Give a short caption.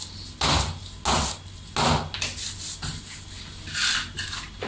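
Plastic dough scraper chopping a rolled poppy-seed dough log into pieces against a marble counter: a few separate sharp knocks.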